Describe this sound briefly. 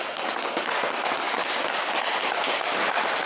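Scattered applause from a small crowd of spectators: many separate hand claps in an irregular patter.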